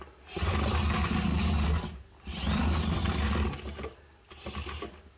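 Small 300 RPM electric gear motors of an RC-converted Bruder CAT padfoot soil compactor, driving its drum and rear wheels across a wooden tabletop. They run in two bursts of about a second and a half each, then briefly once more near the end.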